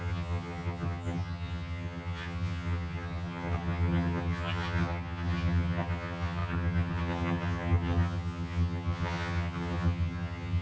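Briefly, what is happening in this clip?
Wind buffeting a helmet-mounted camera's microphone during a fast ride down a dirt trail, mixed with many short knocks and rattles from the bike going over rough ground.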